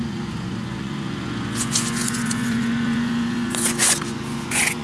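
A cardboard box and its packing being handled, with a few short scrapes and rustles about one and a half, three and a half and four and a half seconds in, over the steady hum of an engine running.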